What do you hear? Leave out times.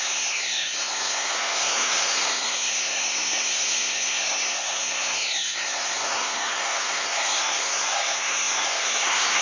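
Electric wire-wheel tool running continuously as it scours rust and corrosion off a seized piston top and cylinder bore in a cast-iron Mopar 400 block, its whine dipping and recovering several times as the wheel is pressed into the metal.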